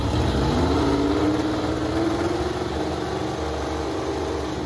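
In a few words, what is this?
boat engine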